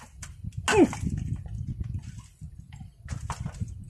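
Two sharp whacks, about a second in and near the end, from a club striking a freshly caught barracuda to stun it. Each blow is followed by a short low falling sound, over a low steady rumble.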